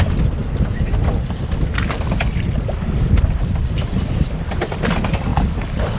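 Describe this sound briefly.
Wind buffeting the microphone on a small fishing boat at sea, a steady low rumble with scattered clicks and knocks.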